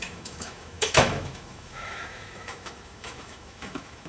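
A single knock about a second in, then a few faint light clicks.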